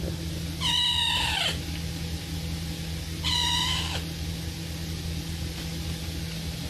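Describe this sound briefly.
Rose-ringed parakeet calling.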